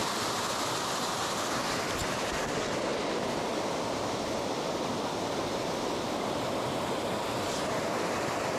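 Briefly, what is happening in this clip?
Creek water rushing steadily over rocks in a small riffle or fall.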